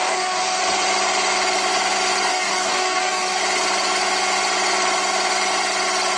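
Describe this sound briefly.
Chinese mini lathe's motor and spindle running steadily, turning a diamond lapping wheel.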